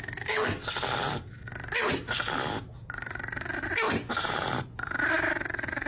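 Small black-and-white Chihuahua growling with bared teeth, broken by three sharp barks about two seconds apart, then a steady growl: a warning to keep the person filming away from the woman it is guarding.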